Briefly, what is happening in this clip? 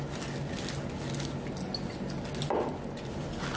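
Paper taco wrappers crinkling and rustling as they are handled and unwrapped.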